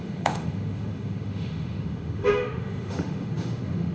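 A vehicle horn gives a short toot about two and a half seconds in, after a fainter brief tone, over a steady low hum, with a couple of sharp clicks.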